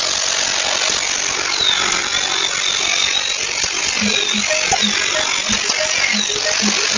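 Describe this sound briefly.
An angle grinder with a cut-off disc runs while cutting a perforated steel sheet. Its whine drops in pitch and recovers several times as the disc bites into the metal, with sharp ticks along the way.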